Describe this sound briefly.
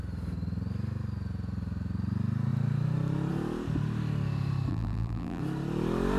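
Honda CBR500R parallel-twin engine under way, heard from the rider's position.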